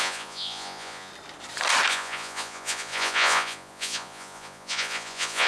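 Pages of a large paper ledger being turned and handled: several dry rustles, the loudest about two seconds in and another just before the end.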